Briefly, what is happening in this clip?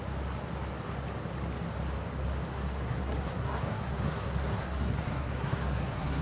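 Wind buffeting the microphone: a heavy low rumble that swells and drops unevenly, over a steady hiss of wind.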